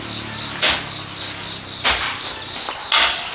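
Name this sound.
strikes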